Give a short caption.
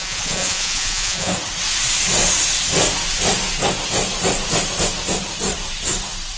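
Pacific-type (4-6-2) steam locomotive starting a heavy train up a gradient with loud, continuous hissing of steam.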